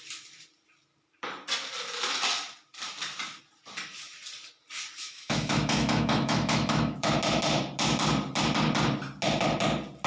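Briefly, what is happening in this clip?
Trowel scraping and knocking on a mortar bucket and tile, in short, scattered strokes.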